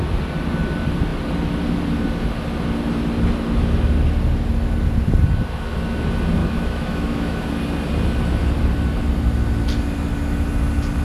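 Steady low hum from distant machinery, mixed with an uneven low rumble of wind buffeting the microphone.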